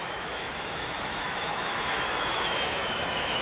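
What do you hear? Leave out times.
Four Engine Alliance GP7200 turbofans of an Airbus A380 on final approach, growing steadily louder as the jet nears.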